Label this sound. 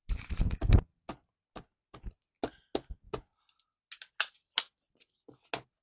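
ink pad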